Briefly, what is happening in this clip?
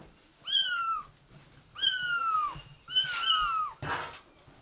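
Kitten meowing.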